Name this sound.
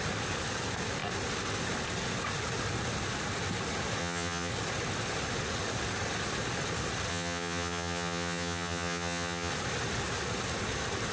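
engine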